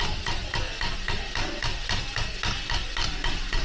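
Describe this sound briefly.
Cleaver chopping cooked chicken on a thick round wooden chopping block.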